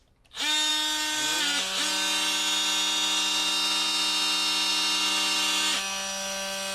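Cordless oscillating multi-tools running with no load: a couple of short bursts at the start, then a motor whine that rises in pitch as it spins up about a second in and runs steadily. Near the end part of the sound drops away, leaving the Festool OSC 18 running on its own.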